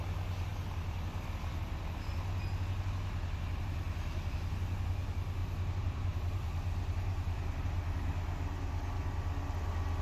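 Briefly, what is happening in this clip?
Komatsu motor grader's diesel engine running steadily under load, with gravel grinding and scraping under the blade as it spreads the base course.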